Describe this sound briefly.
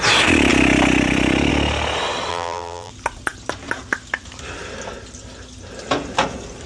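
Hands handling the wiring inside a gas furnace's control compartment.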